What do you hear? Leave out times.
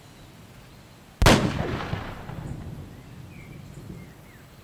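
Thunderstorm ambience.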